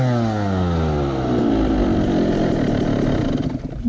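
Off-road motorbike engine winding down steadily in pitch after a rev as the throttle is closed, then dropping to a quieter idle. A single sharp pop about four seconds in is an exhaust backfire.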